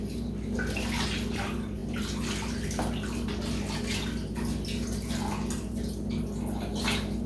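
Milk pouring from a bowl into a skillet and splashing as it is whisked into a flour-and-butter roux, over a steady low hum.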